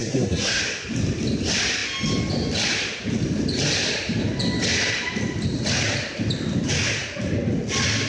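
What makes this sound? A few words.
crowd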